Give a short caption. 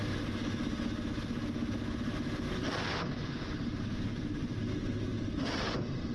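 Military helicopter in flight heard from on board: loud, steady engine and rotor noise with a constant whine.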